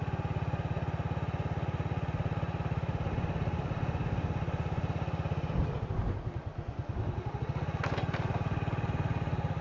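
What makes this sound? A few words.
motorbike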